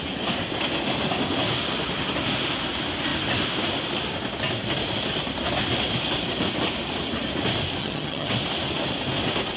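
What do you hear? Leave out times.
Freight cars of a long mixed manifest train rolling past close by: steady rumble of steel wheels on the rails, with rhythmic clacking and a few louder clanks.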